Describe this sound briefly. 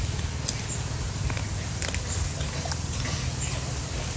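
A man chewing crunchy young mango dipped in spicy shrimp-paste sauce: scattered small crunches and mouth clicks over a steady low rumble.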